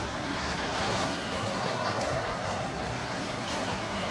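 Steady rumbling rush of moving vehicles, with a faint high whine for about a second near the middle.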